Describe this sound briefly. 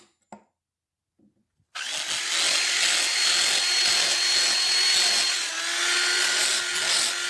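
Workshop hand work on a wooden tool handle: a few short scraping bursts.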